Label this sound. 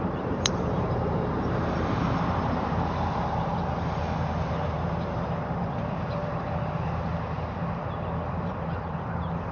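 golf club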